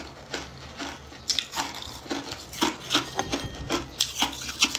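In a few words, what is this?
ice chewing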